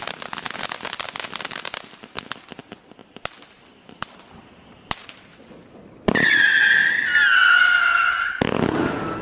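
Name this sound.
firework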